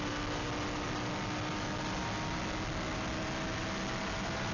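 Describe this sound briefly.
Audi R8 LMS race car's V10 engine at full throttle, heard loud from inside the cockpit.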